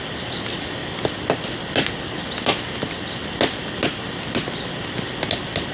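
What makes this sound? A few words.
wood chopping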